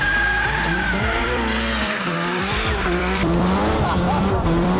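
Drift car being driven hard: the engine revs up and down while the tires squeal as the car slides.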